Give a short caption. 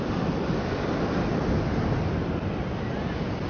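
Ocean surf breaking on the beach.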